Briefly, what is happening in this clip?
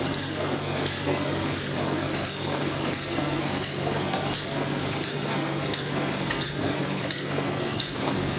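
Ryobi 522H two-colour sheet-fed offset printing press running: a steady low hum with a fast, even mechanical clatter.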